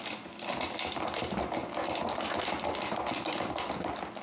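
A spoon stirring ice in a glass pitcher of fruit punch: rapid clinking of ice and spoon against the glass, several clinks a second, stopping shortly before the end.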